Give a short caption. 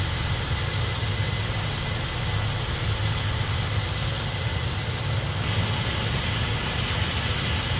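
Heavy diesel engine running steadily as a tractor drives a grain cart's unloading auger, emptying shelled corn into a semi truck trailer.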